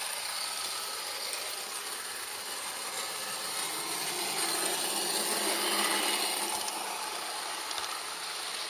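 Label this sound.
model train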